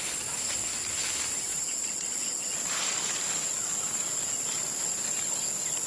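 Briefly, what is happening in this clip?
Steady, high-pitched insect trilling.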